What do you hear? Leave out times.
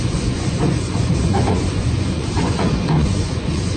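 A whiteboard eraser rubbing across a whiteboard in a series of faint, irregular wiping strokes.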